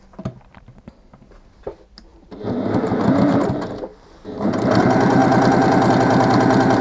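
Electric sewing machine stitching a seam through patchwork fabric. It is quiet at first apart from a few faint clicks, then runs for about a second and a half from about two and a half seconds in, pauses briefly, and runs steadily again from about four and a half seconds in.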